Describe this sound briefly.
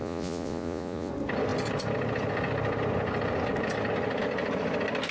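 Motor-driven mechanical power hammer forging a red-hot leaf-spring blank.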